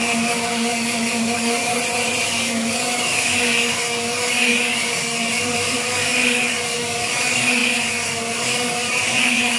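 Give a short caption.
Random orbital sander running steadily while sanding body filler on a car fender.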